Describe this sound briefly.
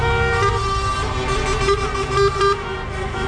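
Lorry horns sounding in long, steady, overlapping blasts as a convoy of truck tractor units drives past, over the low rumble of their diesel engines.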